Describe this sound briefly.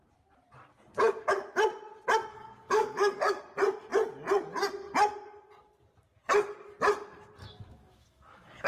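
A dog barking in quick runs of repeated barks, all at much the same pitch.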